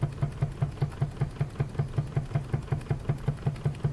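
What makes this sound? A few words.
steam engine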